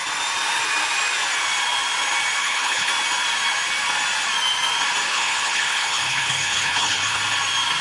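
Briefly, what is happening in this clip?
Electric drill whining at a steady speed as it spins a wooden stick through a sharpened nut held in a vise, shaving it into a round dowel.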